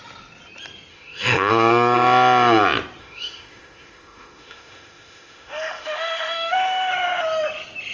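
A calf mooing: one long, loud call about one and a half seconds in, its pitch arching up and back down. A second, higher and thinner drawn-out call follows about five and a half seconds in and lasts about two seconds.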